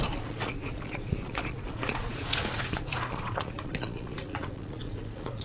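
Close-miked chewing of a mouthful of food, with irregular short clicks and crackles from the mouth, over a steady low hum.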